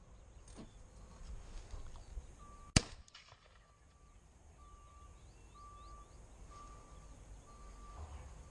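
A single shotgun shot about two and a half seconds in, sharp and much louder than anything else, over a low rumble of wind and rustling in the hide.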